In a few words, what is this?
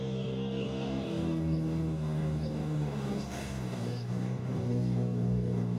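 rally car engine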